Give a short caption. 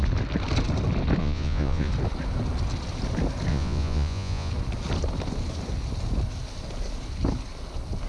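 Wind buffeting an action camera's microphone, over the rumble of a hardtail mountain bike's tyres on a bumpy dirt trail, with frequent knocks and rattles from the bike over rough ground.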